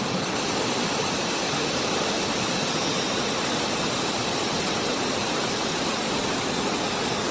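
Steady, even rushing of running water, with no separate events standing out.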